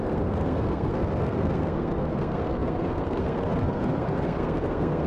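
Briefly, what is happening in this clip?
Loud, steady wind noise rushing over the microphone of a Yamaha Aerox scooter rider at speed, with the scooter's engine droning steadily underneath.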